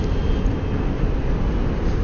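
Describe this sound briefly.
Vespa GTS 125 scooter riding at a steady speed: its single-cylinder four-stroke engine running under a steady rumble of wind and road noise on the microphone.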